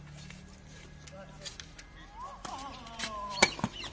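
A tennis racket striking the ball on a forehand return: one sharp pop about three and a half seconds in, followed at once by a smaller knock, over a steady low hum.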